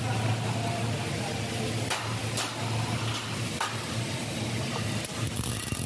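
Arc welding on a steel grating: a steady low hum with crackle, a few sharp metallic taps in the middle, and a brief bright hissing arc crackle near the end as a twisted square bar is tack-welded in place.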